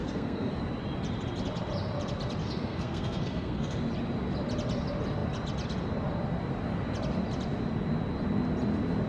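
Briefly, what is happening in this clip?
Sparrows chirping, many short high chirps scattered throughout, over a steady hum of city traffic, with a faint steady high tone underneath.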